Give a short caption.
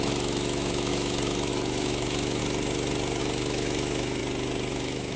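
Woodland Mills HM126 portable band sawmill running steadily under load, its gas engine driving the band blade through a pine log.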